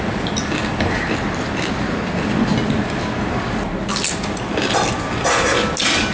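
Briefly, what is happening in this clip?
A person biting into and chewing raw cucumber slices.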